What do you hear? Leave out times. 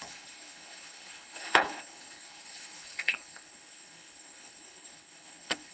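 Small metal parts of a Stanley No. 113 compass plane being handled and oiled on a workbench: scattered light clicks and taps.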